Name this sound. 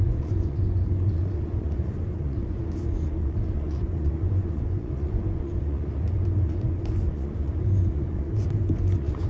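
laptop keyboard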